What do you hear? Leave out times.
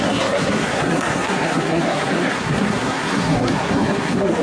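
Steady road and wind noise from a slow-moving vehicle, with indistinct voices mixed in.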